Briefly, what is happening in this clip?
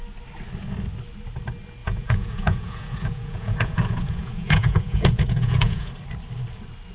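Radio-controlled scale rock crawler picking its way through a rocky creek: irregular knocks and clatters of its tyres and chassis on wet rock, with splashes of water and low rumbling surges.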